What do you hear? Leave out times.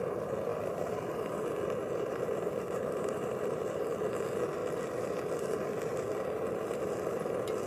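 Vevor smelting furnace's burner running steadily, a constant rushing noise, as it heats aluminum scrap in the crucible.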